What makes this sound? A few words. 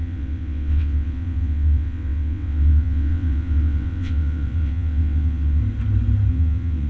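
siren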